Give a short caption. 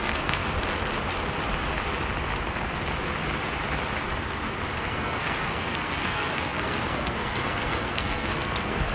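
Steady rain on a sheet-metal roof: a dense, even hiss with scattered sharper ticks of single drops striking the metal.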